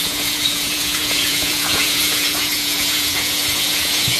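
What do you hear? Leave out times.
Steady hissing noise with a faint constant hum underneath and a few faint clicks.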